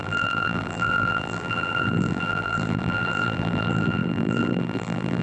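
A work vehicle's reversing alarm beeping evenly, about one and a half beeps a second, over a low rumble of vehicles; the beeping stops about four seconds in.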